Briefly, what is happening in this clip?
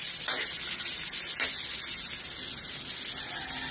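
Minced garlic and chopped onion sizzling as they fry in a metal wok, with a metal spatula stirring, scraping and clacking against the pan many times.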